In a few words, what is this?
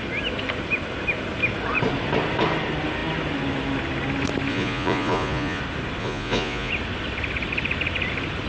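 birds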